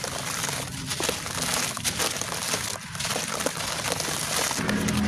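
Dry sand-cement chunks crumbled by hand over a basin of water: dense crackling and gritty crunching as powder and crumbs rain down and splash into the water, with the wet mass squelched and stirred by the hands.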